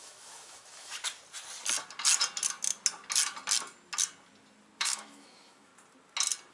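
Socket ratchet wrench clicking in a run of quick strokes as a nut is tightened on the aerator's steel axle, followed by a few separate metallic clinks of washers and bolts being handled.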